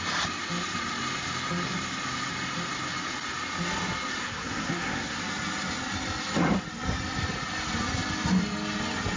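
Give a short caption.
GWR Manor-class 4-6-0 steam locomotive 7820 standing with a steady hiss of steam.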